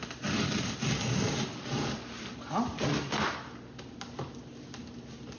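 Kitchen knife scraping and sawing at a taped cardboard box, with rustling of the cardboard and tape. About two and a half seconds in there is a brief murmur of voice and a sharp click.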